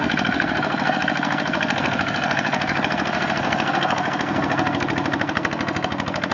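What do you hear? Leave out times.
Kubota ZT155 single-cylinder diesel engine on a two-wheel walking tractor, chugging steadily with fast, even firing pulses while hauling a loaded trailer.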